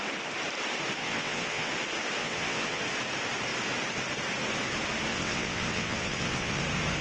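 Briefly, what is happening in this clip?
Heavy rain pouring steadily on the road and roofs.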